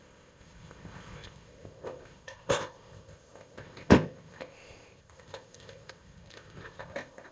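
Plastic carpet sweeper being handled and turned over: scattered light clicks and rattles, with two sharper knocks about two and a half and four seconds in.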